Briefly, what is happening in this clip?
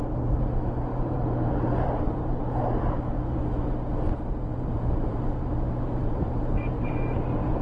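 Touring motorcycle cruising at steady highway speed: an even engine hum under a constant wash of wind and road noise.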